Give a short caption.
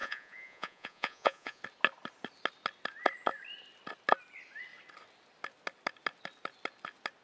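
A knife chopping walnuts in a wooden tray.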